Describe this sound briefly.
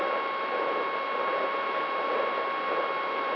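Brushless electric motor of an FPV flying wing (DYS Fire 2206 2300KV with a Gemfan 6x4 propeller) whining steadily in flight, heard from the onboard camera, with a buzzing rattle from the airframe's vibration.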